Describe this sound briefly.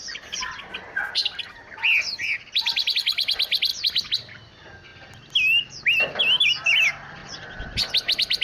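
Several caged songbirds singing together.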